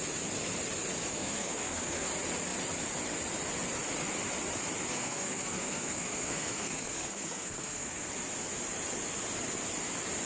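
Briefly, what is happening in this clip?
Flowing stream water rushing steadily.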